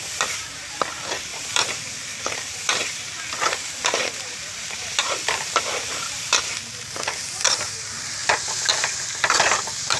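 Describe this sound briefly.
Metal spatula scraping and clacking against a steel wok as small shrimp are stir-fried, over a steady sizzle.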